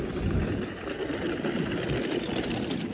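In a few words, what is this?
street traffic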